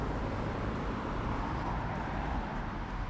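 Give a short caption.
Steady road traffic noise from a city street, with a continuous low rumble.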